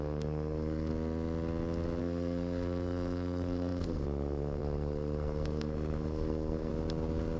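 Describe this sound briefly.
Bajaj Pulsar NS200's single-cylinder engine running through a full-system Akrapovic exhaust with no dB killer, under way.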